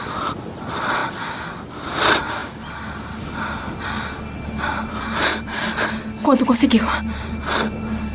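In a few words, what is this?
breathing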